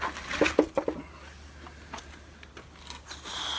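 A few light clicks and rustles of a person moving about, then near the end a breath blown out through pursed lips.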